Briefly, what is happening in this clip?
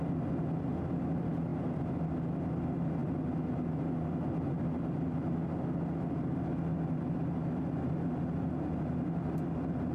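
Steady cabin noise inside a Boeing 737-800 in flight: the low drone of its CFM56-7B turbofan engines mixed with the rush of air past the fuselage, even and unchanging throughout.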